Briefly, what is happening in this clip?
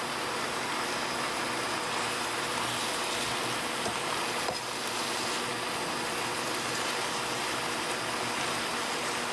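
Stir-fry vegetables (bok choy, napa cabbage, carrots, peppers) sizzling in a nonstick pan with a steady hiss, bubbling in the liquid the greens have released.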